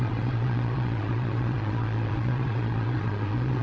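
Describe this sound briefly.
A steady low mechanical hum with an even hiss over it, unchanging throughout: the background noise of the room.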